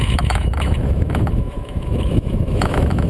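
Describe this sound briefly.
Loud wind rushing and buffeting over the microphone of a camera mounted on a spinning thrill ride, coming in suddenly as the ride gathers speed and swelling in gusts as the arm swings.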